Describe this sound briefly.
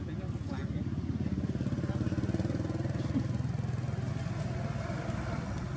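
Passing road traffic.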